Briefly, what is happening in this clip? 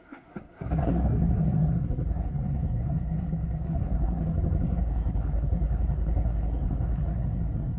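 2018 Harley-Davidson Road Glide Special's V-twin engine being started: brief starter cranking.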